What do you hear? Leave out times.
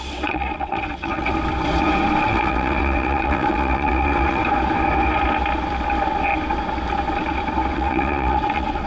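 Tatra 815 heavy off-road truck heard from under its rear chassis as it drives over dirt and stones: a steady drone of engine and drivetrain.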